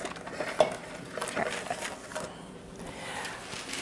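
Light clatter and taps of kitchen utensils and dishes being handled at a counter, with one sharper knock just before a second in.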